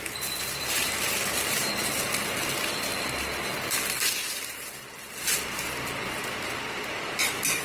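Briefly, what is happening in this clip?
Plastic packaging crinkling and rustling as the parts of a stainless-steel oil filter are unwrapped and handled, with a few light clicks and taps.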